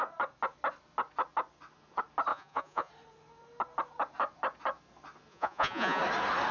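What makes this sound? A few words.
chicken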